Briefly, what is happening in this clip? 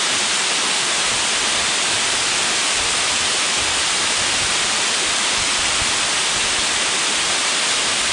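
Waterfall pouring into a rocky plunge pool: a steady rushing of falling water.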